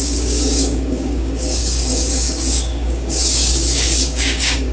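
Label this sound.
paint roller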